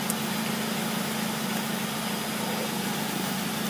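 Steady low hum of a Nissan Sentra's four-cylinder engine idling, heard from inside the car's cabin.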